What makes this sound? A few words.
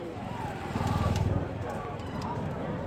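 motorcycle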